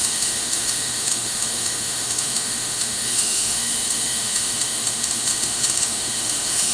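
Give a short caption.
Electric tattoo machine buzzing steadily as its needle works into the skin of a forearm.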